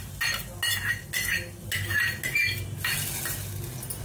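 Metal spoon stirring yogurt and green chillies in a stainless steel pot, clinking and scraping against the pot about two to three times a second. The clinking stops about three seconds in, leaving a soft steady hiss.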